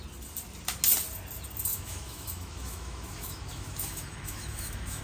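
Gongura (sorrel) plant being pulled and broken by hand: leaf rustling with two short crackles about half a second in, over a steady low rumble.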